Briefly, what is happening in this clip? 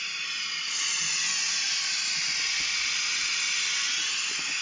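Compressed air hissing steadily through a pneumatic vacuum oil extractor.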